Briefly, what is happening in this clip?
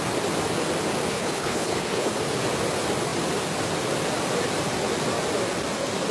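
Floodwater of a river in spate rushing past in a steady, unbroken rush of noise.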